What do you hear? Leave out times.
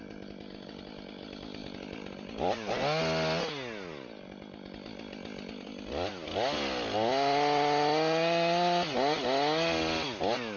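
Gas chainsaw bucking a felled tree into firewood logs.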